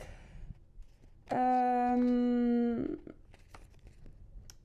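A sheet of paper adhesive labels handled and flexed by hand, giving faint crinkles and small clicks. About one and a half seconds in, a loud steady buzz-like tone of unclear source sounds for about a second and a half and then stops.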